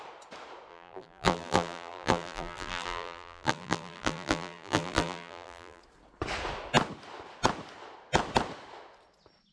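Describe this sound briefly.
Pistol shots from a Glock 43X fitted with a compensator, fired in quick strings, each crack trailing off in an echo.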